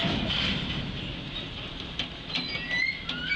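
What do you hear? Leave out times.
Train of railway tank wagons rolling slowly, with repeated short high squeals, some sliding up in pitch, and sharp metallic clanks over a steady rumble.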